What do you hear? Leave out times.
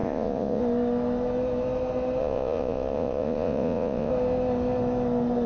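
Kawasaki ZX-25R's inline-four engine running at steady revs with an even pitch.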